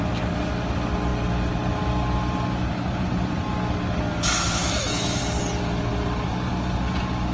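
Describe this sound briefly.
Heavy diesel engines of a Cat 313B tracked excavator and a wheeled concrete-pump truck running steadily.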